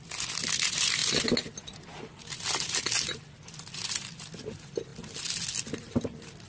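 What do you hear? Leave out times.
Baked layered somsa pastry being torn apart by hand, its flaky layers crackling and crunching in several spells.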